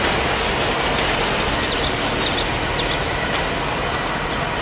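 Freight train of autorack cars rolling past: a steady noise of steel wheels on the rails and the cars running by. A bird chirps briefly about two seconds in.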